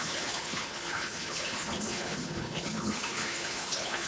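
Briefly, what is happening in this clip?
Kitchen tap running steadily onto a young sea bream held in a stainless steel sink, the water splashing as hands rub and rinse the fish.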